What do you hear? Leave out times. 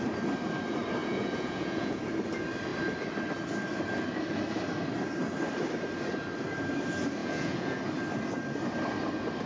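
Freight cars of a manifest train rolling past close by, a steady rumble and clatter of steel wheels on the rails. A thin, steady high-pitched tone runs through it.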